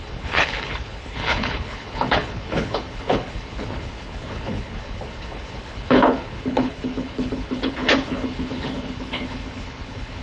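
Scattered knocks and bumps, then one loud sharp thump about six seconds in, followed by a steady low hum.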